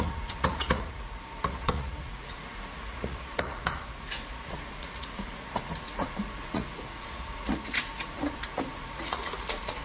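Hands working the valve cover loose on a 451 stroker Mopar engine: scattered knocks, taps and clinks as the cover is gripped, rocked and pulled free.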